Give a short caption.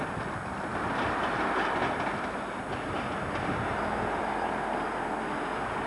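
British Rail multiple-unit passenger train running past on the rails: a steady rumble of wheels on track.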